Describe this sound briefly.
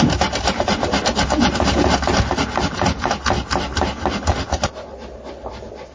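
A single sharp knock.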